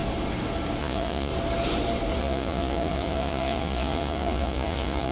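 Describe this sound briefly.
Two dogs licking and nibbling at a treat held out by hand: faint wet licking and mouth clicks, scattered irregularly, over a faint steady hum.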